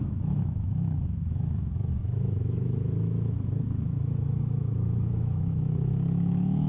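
Motorcycle engine running steadily while riding, its pitch climbing gently in the last couple of seconds as it speeds up.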